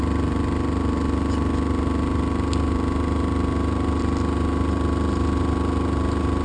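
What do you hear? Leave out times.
Steady low mechanical hum with a few fixed tones, like a motor or engine idling.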